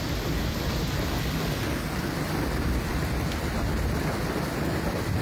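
Heavy rain falling steadily on a flooded street and standing water, an even, unbroken hiss.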